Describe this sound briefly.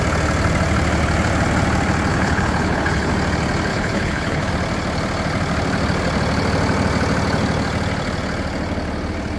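The truck's Cummins 6.7-litre diesel idling steadily.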